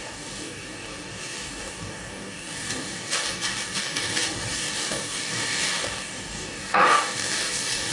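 Egg-and-cheese patties laid by hand into a frying pan of fat that is not yet well heated, giving faint, scattered crackling. Near the end comes a single sharp knock of kitchenware.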